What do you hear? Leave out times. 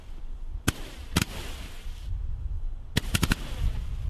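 Weco Magical Shots 30-shot Roman candle firing its coloured stars one after another: an irregular run of sharp launch pops over a steady low rumble.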